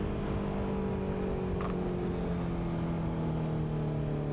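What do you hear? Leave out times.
Honda CB650R's inline-four through an SC Project-style full aftermarket exhaust, heard from the rider's seat. It runs steadily at low speed.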